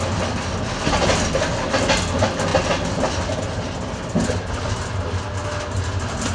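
Passenger train carriage in motion: a steady low rumble of wheels on rails with some clickety-clack, heard from inside the carriage's toilet compartment.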